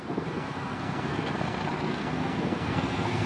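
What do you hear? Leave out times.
Road traffic passing close by, with wind buffeting the microphone.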